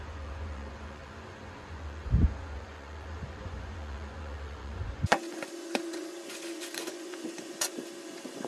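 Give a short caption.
Many sharp clicks, knocks and rattles from cables, plugs and desk items being handled at a desktop computer.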